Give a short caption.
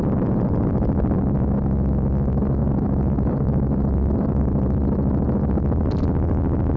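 Helicopter engine and rotor running steadily in flight: a loud, even, low drone.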